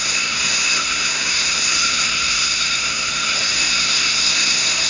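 Steady hiss of steam from an LMS Ivatt Class 2MT 2-6-2T tank locomotive standing still, its safety valves blowing off.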